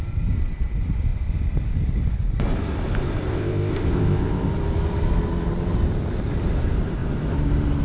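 Suzuki GSX-R 750 K4 inline-four motorcycle engine running while riding, with wind noise. The engine note shifts a little in pitch, changing in character about two and a half seconds in.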